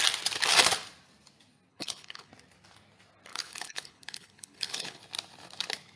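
Sticker-pack wrapper being torn open with a loud crinkling tear in the first second. From about three and a half seconds in comes softer rustling and crackling of the stickers being handled and a self-adhesive sticker's backing paper peeled away.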